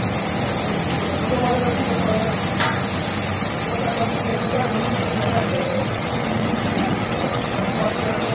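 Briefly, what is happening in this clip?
Water from a garden hose spraying onto cars: a steady, loud hiss, with voices in the background.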